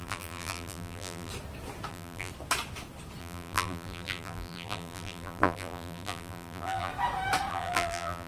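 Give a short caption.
Spoons and forks clicking now and then against plates during a meal.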